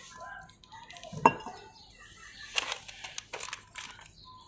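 A small paper packet of powder crinkling and crackling in the hands, after a single sharp clink about one and a half seconds in.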